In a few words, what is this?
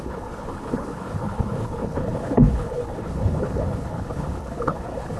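underwater surge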